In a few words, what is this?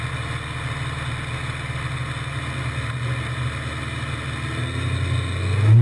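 race car engine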